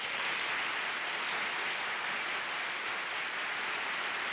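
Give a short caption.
Studio audience applauding. It breaks out suddenly a moment in and holds steady.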